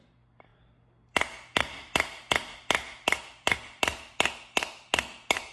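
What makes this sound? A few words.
knife on coconut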